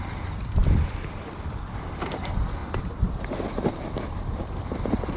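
Brompton folding bicycle rolling over rough dirt and gravel: tyre crunch and rumble with scattered clicks and knocks from the bike, and a louder thump about a second in as it hits a bump. A steady low rumble of wind on the microphone runs underneath.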